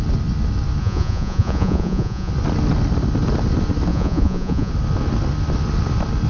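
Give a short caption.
Heavy wind buffeting the microphone at highway speed on a Honda CB 250 Twister, with the single-cylinder engine's steady drone under it as the loaded bike is held wide open near its top speed.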